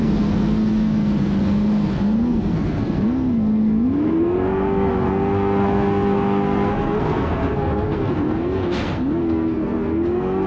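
Racing jet boat's piston engine running hard. The engine note dips and recovers a few times, climbs to a higher steady pitch about halfway through, then dips briefly twice more near the end.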